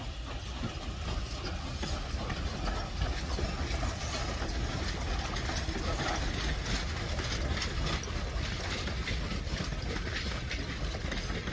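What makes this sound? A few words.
steam locomotive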